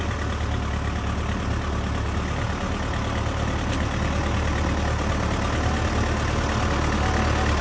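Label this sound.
backhoe engine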